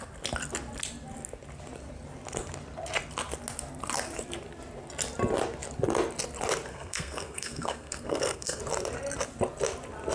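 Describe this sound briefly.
Close-miked eating sounds of chicken biryani eaten by hand.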